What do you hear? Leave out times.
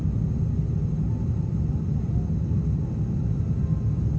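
Cabin noise of an Airbus A350-900 on approach with flaps extended: a steady low rumble of engines and airflow.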